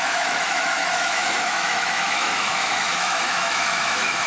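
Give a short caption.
Steady, loud hiss of steam escaping from LNER A4 Pacific locomotive 60007 Sir Nigel Gresley as it creeps past at walking pace.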